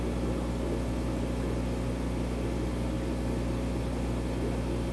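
Aquarium filters and air pump running: a steady low hum under an even hiss.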